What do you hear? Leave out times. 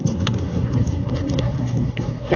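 Small dog eating from a person's open palm: faint, irregular chewing and licking clicks.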